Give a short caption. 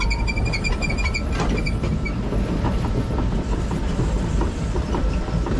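Mack Rides log flume ride running, heard from inside the boat.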